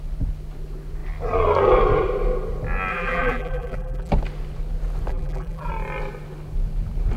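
Rutting red deer stag roaring: three deep, drawn-out roars of about a second each, with a fourth starting near the end.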